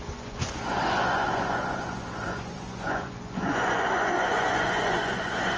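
A man breathing slowly and deeply in paced qigong breathing, close to the microphone: one breath about half a second in, then a longer, louder breath about three and a half seconds in. A faint steady hum runs underneath.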